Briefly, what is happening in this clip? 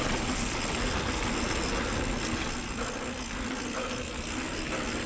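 Scott Ransom 29er full-suspension mountain bike chattering and rattling at speed over a rough, choppy downhill trail, with wind rushing over a chin-mounted action camera.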